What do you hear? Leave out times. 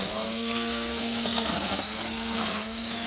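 Wild Badger Power 40V brushed cordless string trimmer running and cutting grass and weeds.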